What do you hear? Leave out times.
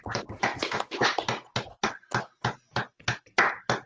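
Applause over a video call.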